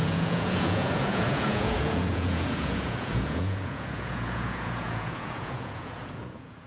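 Exhausts of several lowered older Japanese cars moving off slowly in a line, engines burbling at low revs, with a brief blip of revs about three seconds in. The sound fades away over the last few seconds.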